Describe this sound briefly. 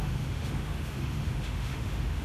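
Steady low rumble of a passenger train heard from inside the carriage, with indistinct voices in the background.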